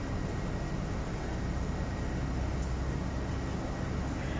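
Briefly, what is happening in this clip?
Steady engine and road rumble heard from inside a moving airport apron shuttle bus, with a thin, steady high whine over it.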